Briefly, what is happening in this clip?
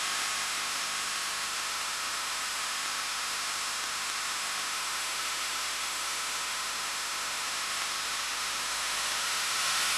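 Static hiss on the audio channel of an analog 1.2 GHz FPV video receiver, a steady noise with a thin whine through it, the sign of a weak, noisy link on the receiver with the patch antenna.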